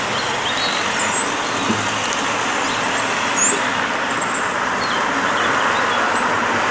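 Heritage railway coaches rolling along the track in the distance, a steady rush of wheel and rail noise with a low hum beneath. Small birds give several short, quick rising chirps above it.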